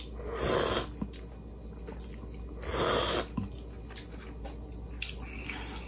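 A person eating spicy pork bone soup with rice: soft chewing with small clicks, and two louder half-second breathy sounds, about half a second in and about three seconds in.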